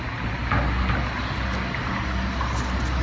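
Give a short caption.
Street traffic noise.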